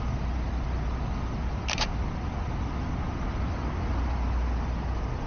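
A single quick camera shutter click about one and a half seconds in, over a steady low background rumble.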